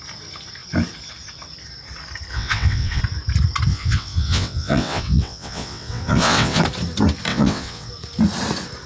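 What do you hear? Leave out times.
Pig chewing and tearing at a pile of fresh grass, a run of irregular crunching clicks.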